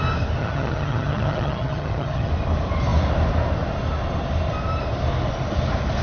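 Double-stack intermodal freight train rolling across a bridge: a steady rumble from the container cars going by.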